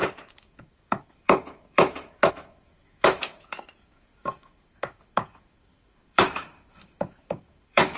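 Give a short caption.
Hatchet chopping and splitting fatwood kindling on a wooden chopping block: sharp, irregular chops and knocks, some coming in quick pairs.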